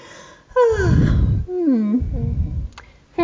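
A woman's voice making wordless puppet-character sounds: about four drawn-out hums or sighs, each falling in pitch, with breathy sounds between them.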